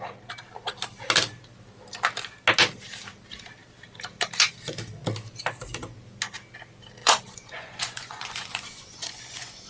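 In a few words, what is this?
IR detector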